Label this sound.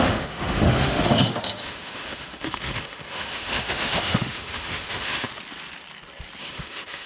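plastic bag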